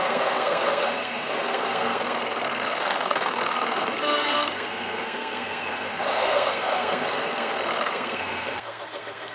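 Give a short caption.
Metal being machined on a workshop machine.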